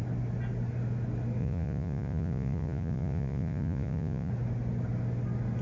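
A steady low hum with no distinct events, even throughout.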